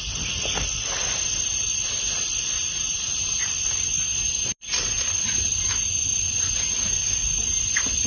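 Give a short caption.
Steady high-pitched drone of insects.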